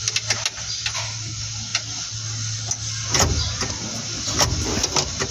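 Irregular small clicks and taps of hand work at a brake master cylinder and its line fittings, with a few louder knocks a little over halfway through, over a steady low hum.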